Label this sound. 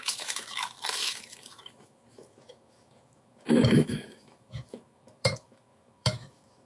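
chewing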